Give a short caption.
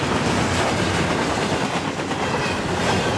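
Loaded double-stack well cars of a long intermodal freight train passing at speed, a steady rumble with the clickety-clack of wheels over the rail joints.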